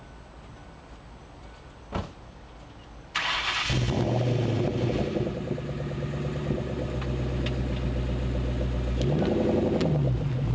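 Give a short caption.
1996 Mustang SVT Cobra's 4.6-litre DOHC V8 through a Borla XR1 cat-back exhaust and an off-road H-pipe.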